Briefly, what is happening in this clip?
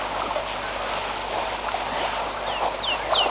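Water splashing as a young elephant wades and thrashes in a river.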